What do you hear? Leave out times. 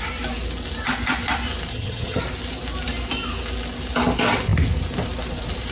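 Eggs frying in a skillet with a steady sizzle.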